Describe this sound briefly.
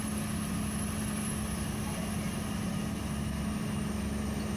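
A vehicle engine running steadily with a constant low hum.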